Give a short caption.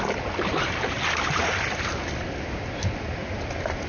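Dogs wading and splashing in a fast-flowing creek over the steady rush of the current, with louder bouts of splashing several times.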